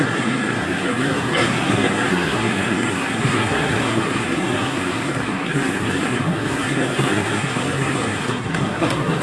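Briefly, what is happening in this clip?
Steady engine and road noise of a moving bus, heard from inside through its open side.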